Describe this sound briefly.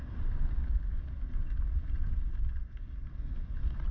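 Mountain bike descending a dirt trail covered in dry leaves: heavy wind buffeting on the microphone and tyres rolling over leaves and dirt, with scattered sharp clicks and knocks as the bike rattles over bumps.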